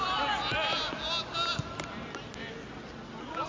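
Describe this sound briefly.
Voices of spectators and players around a football pitch, with scattered sharp knocks of the ball being kicked.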